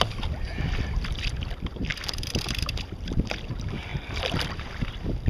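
Wind buffeting the microphone in a steady low rumble, with choppy waves slapping and splashing irregularly against a kayak's hull.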